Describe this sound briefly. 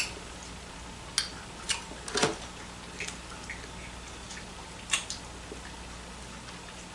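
Scattered light clicks and taps of a glass teapot and small items being handled on a table.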